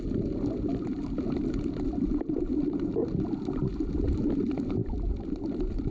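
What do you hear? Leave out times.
Muffled water noise picked up by a camera held underwater: a loud, low rumble that swells and eases irregularly, with faint clicks and crackles above it.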